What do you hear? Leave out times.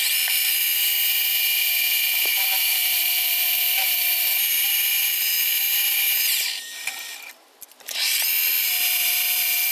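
Sieg X2.7L mini mill spindle running at speed with a high-pitched whine while drilling a small hole in 4140 steel.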